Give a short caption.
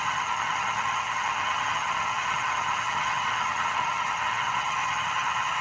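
A stopped car's engine idling steadily, heard from inside the cabin as an even hum.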